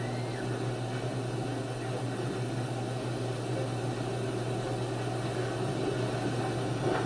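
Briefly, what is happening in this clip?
Steady hiss with a constant low hum: background noise of the recording, with no other distinct sound.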